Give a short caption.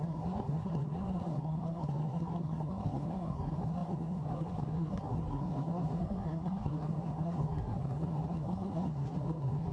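Steady airliner cabin noise beside the window of a Boeing 777-300ER in descent: an even rush of airflow and engine drone with a strong low hum, unchanging throughout.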